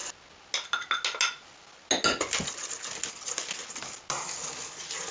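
A metal spoon clinks and scrapes against a stainless steel mixing bowl as cocoa powder is stirred into melted cocoa butter. The sound comes in short runs of sharp clinks broken by two brief silences, with steadier scraping in the second half.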